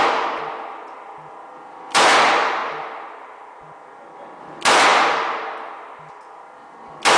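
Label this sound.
pistol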